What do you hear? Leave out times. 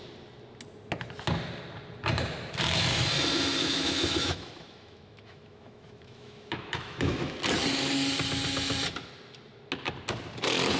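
Cordless drill-driver with a 10 mm socket spinning bolts out of a car's front trunk tub.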